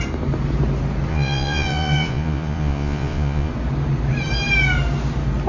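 Domestic cats meowing: two long, slightly falling meows about three seconds apart, then a lower, rising call near the end.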